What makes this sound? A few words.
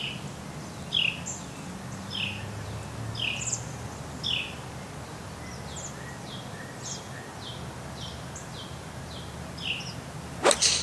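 golf club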